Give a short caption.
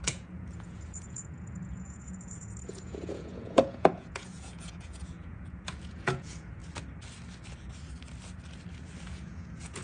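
Scattered sharp clicks and knocks of small objects being handled and set down.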